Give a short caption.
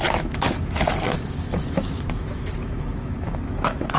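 Plastic and foil wrapping of a trading-card box and pack being torn open and crinkled by hand.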